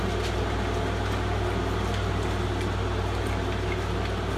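A steady low mechanical hum under an even background hiss, with faint scattered soft clicks.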